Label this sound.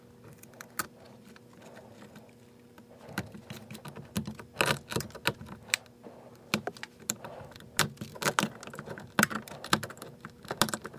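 blade on glass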